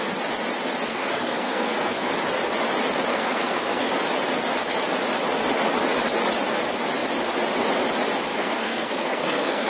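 Rain pouring steadily, an even, unbroken wash of noise.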